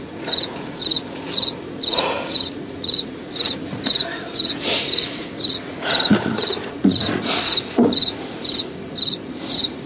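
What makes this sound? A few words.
cricket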